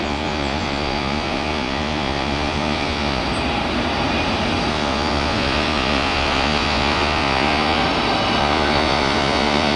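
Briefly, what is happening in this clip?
Twin turbofan jet engines of a Boeing 767-300 freighter taxiing: a steady jet whine over a rumble.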